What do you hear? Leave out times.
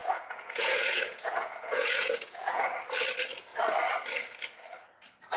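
Small copper spiral prismatic packing (SPP) pieces being stirred and rubbed together by hand in a plastic colander as they are washed.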